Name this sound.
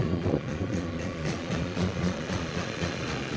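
freight train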